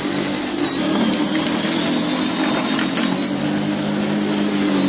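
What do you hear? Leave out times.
Garland Roll & Comb 302W lawn scarifier running as it is pushed over artificial turf.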